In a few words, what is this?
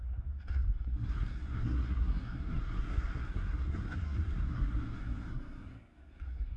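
water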